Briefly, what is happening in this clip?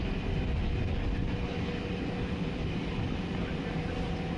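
Outdoor street ambience.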